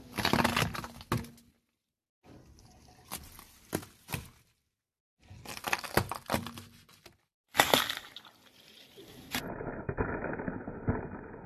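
A car tyre rolling over and crushing things in several short cuts, with sharp cracking and crunching snaps. Over the last five seconds, eggshells and a cardboard egg tray crackle and crunch under the tyre.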